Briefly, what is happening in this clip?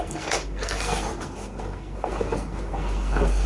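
Steerhide leather jacket rustling as it is handled and its fronts are pulled open and closed: faint, irregular rubs and scuffs of the leather.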